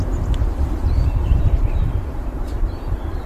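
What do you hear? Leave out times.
Wind buffeting the microphone in uneven gusts, with small birds chirping faintly in the trees. The crossing's warning bell is silent.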